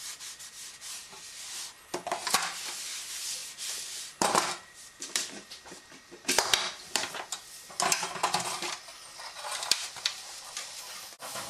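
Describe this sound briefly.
Dishes and cutlery being handled in a kitchen: irregular clattering, scraping and rubbing.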